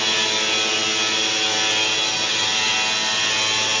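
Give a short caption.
Park Industries TITAN 3700 CNC stone router running, its spindle giving a steady whine of several tones over a hiss.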